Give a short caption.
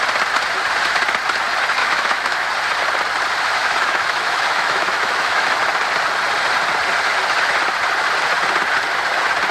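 RH&DR No.5 Hercules, a 15-inch gauge 4-8-2 steam locomotive, running steadily at speed on the line; a continuous, even running sound of the engine and train on the track.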